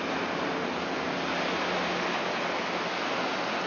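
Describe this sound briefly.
Steady rushing of sea water and wind along the strait shore.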